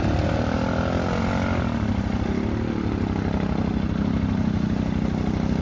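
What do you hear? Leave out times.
4x4 ATV engine running steadily, its pitch wavering up and down with the throttle as the quad drives through a muddy water hole.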